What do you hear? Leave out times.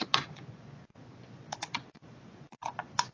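Computer keyboard keys being tapped in irregular quick clusters of clicks, with short pauses between groups.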